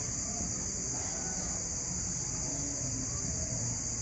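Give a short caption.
Steady, high-pitched chorus of insects, unbroken throughout, over a low background rumble.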